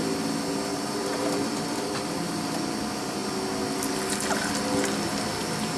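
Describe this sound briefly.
Steady outdoor background hum.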